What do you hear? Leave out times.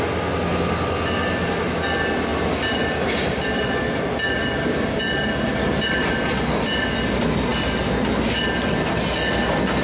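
EMD F40PH diesel locomotive rolling slowly past.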